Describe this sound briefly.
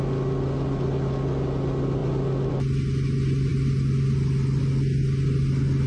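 Helicopter engine and rotor heard from inside the cockpit: a steady, unbroken low drone with a noisy wash over it, as the machine hovers and is eased forward and back.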